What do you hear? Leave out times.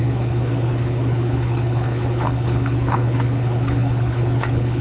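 Scissors snipping through a yellow sticky-trap sheet: a few sharp, irregularly spaced clicks.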